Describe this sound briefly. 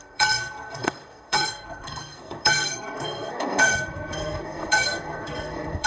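Level-crossing warning bell of an AŽD 71 signal ringing with evenly spaced strokes, the crossing's warning active for an approaching train.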